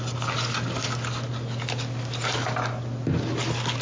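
Thin plastic packaging wrap and paper crinkling and rustling as it is handled and bunched up, with a light knock about three-quarters of the way through. A faint steady low hum runs underneath.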